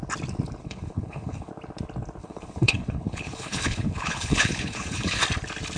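Muddy water sloshing and splashing as hands dig through shallow water and mud, with a stretch of heavier splashing from about three seconds in, over a steady low rumble.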